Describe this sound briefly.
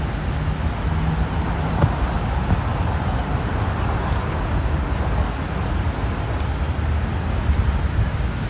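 Crickets trilling: a continuous high-pitched drone over a steady low background rumble.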